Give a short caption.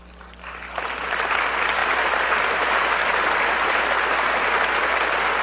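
Audience applauding.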